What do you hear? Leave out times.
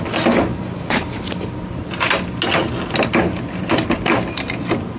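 Plastic clicks and snaps from the print-head holder of a Canon PIXMA G1000 ink-tank printer as it is handled and its locking cover is pushed shut and latched.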